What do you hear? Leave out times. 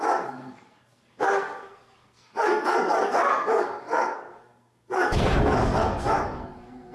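Dog barking in several bursts of rapid barks.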